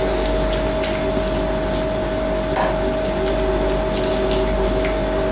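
Salted chunks of raw meat being pressed by hand into a small glass jar: soft squishing with a few light clicks of glass, the sharpest about two and a half seconds in, over a steady faint hum.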